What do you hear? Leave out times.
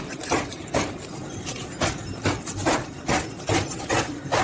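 Kitchen knife slicing raw beef into thin strips on a wooden cutting board.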